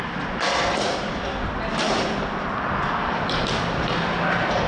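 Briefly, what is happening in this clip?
Hockey sticks clacking and striking a ball on plastic sport-court tiles during play, as many sharp clicks and taps at irregular intervals over a steady rushing background.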